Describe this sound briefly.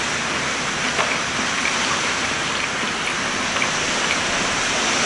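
Steady rain, an even hiss without a break.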